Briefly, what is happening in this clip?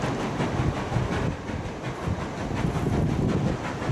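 Steam locomotive working a passenger train, its exhaust and wheel clatter running throughout. It sounds two long blasts of its multi-note chime whistle.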